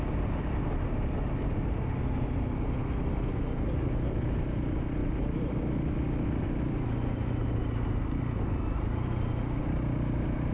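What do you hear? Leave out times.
Motorcycle underway on the road: the engine runs under a steady, loud rush of noise, with no marked revving or gear changes.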